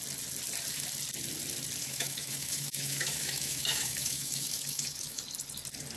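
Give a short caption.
Hot oil sizzling steadily as spring rolls (lumpia) shallow-fry in a skillet.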